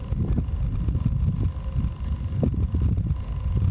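Wind buffeting the camera microphone: an uneven low rumble that rises and falls.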